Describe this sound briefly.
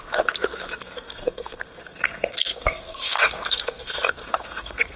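Close-up eating of McDonald's chicken nuggets: several loud, short crunches as the breaded nuggets are bitten, with quieter crackly chewing between the bites.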